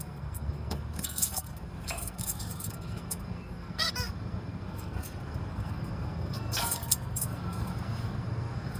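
Steady low outdoor rumble with scattered rustling and clicking handling noises, and one short, high squeak about three and a half seconds in.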